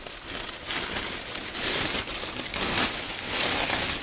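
Clear plastic bag wrapped around a flat-screen TV crinkling and rustling in uneven strokes as it is pulled and worked loose.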